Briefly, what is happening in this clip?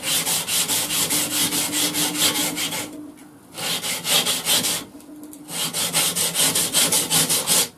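Handmade puukko knife blade drawn in pulling strokes across an old worn abrasive grinding belt, sharpening it toward a zero scandi grind: a continuous rasping scrape in long runs, broken by a few brief pauses.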